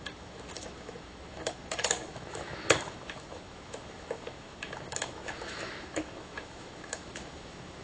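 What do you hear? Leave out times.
Lock pick working the pins of a Master Lock No. 570 padlock under a tension wrench: irregular small metallic clicks and scrapes, a few sharper ticks among them.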